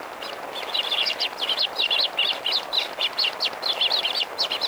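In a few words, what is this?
sparrow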